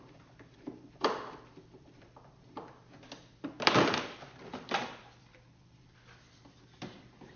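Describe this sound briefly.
Hands working at engine-bay hoses and fittings on an Audi B5 S4: irregular clicks, knocks and rattles as parts are handled and pried loose, with a few louder knocks spread through.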